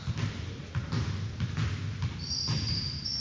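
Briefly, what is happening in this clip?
Basketball game play: the ball bouncing and players' feet thudding on the court.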